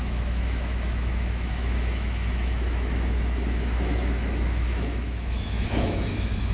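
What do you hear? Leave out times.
Shipyard work noise.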